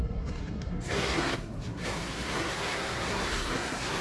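Water jet sprayed onto a scooter: a short burst about a second in, then a steady spray from about two seconds in, over a steady low hum.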